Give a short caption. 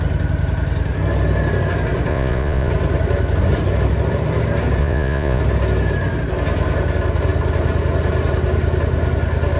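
An engine running steadily, its note shifting slightly a few times.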